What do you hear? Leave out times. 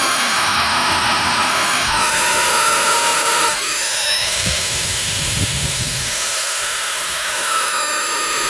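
Electric angle grinder with a flap disc running under load, grinding spot welds and rust off the sheet-metal cab panel with a steady high whine.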